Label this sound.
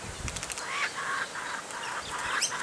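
kookaburra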